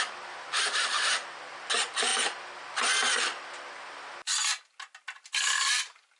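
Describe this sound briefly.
Cordless drill driving wood screws into pine boards in about a dozen short bursts.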